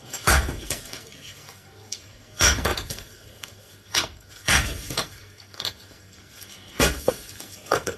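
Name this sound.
knocking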